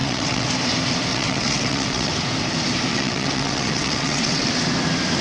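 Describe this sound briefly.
BR 219 diesel-hydraulic locomotive working hard as it pulls its train away from a station, its engine note and the running noise of the train growing steadily louder as it gathers speed, heard from an open window of the train.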